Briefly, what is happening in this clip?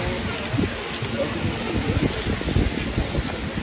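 Outdoor poolside ambience: wind buffeting the microphone.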